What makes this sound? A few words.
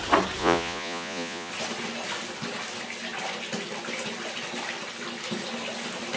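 water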